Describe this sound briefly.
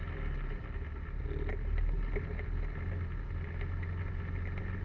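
ATV engine running steadily under load as the quad is ridden up a rough dirt trail, with short knocks and rattles now and then.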